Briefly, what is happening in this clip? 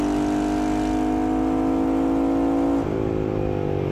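Onboard sound of a classic Ducati 450 single-cylinder racing motorcycle at speed, the engine note climbing with throttle and dropping sharply at gear changes several times, with wind noise.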